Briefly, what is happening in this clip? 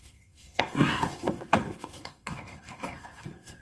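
Irregular rubbing and scrubbing strokes as a dirty engine bay is cleaned by hand, with a few sharper strokes among them.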